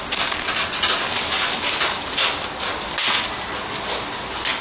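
Paper wrappers, a paper bag and plastic bags crinkling and rustling as takeaway food is packed, in a string of short crackles with the sharpest one about three seconds in.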